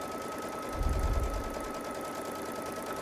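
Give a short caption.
Baby Lock Solaris sewing machine stitching a quarter-inch seam through quilt cotton.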